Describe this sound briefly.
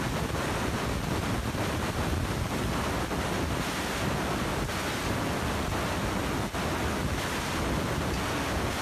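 Tube fiber laser cutting 1.5-inch square tubing: a loud, steady rushing hiss from the cutting head's assist-gas jet and the running machine.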